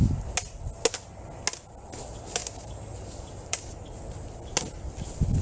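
Prop swords clacking against each other in a duel, about eight sharp clacks at uneven intervals, with low rumbles near the start and near the end.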